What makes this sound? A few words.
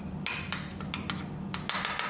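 spoon and bowl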